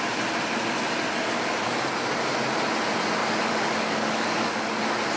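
A 2019 Ferrara Igniter fire engine's diesel engine running steadily in the station bay, a dense, even rumble and hiss as it readies to respond.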